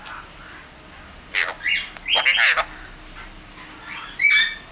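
Alexandrine parakeet giving a few short calls: one about one and a half seconds in, a longer run around two and a half seconds, and another near the end.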